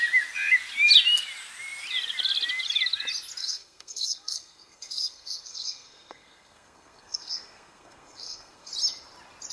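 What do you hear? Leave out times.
Birds chirping.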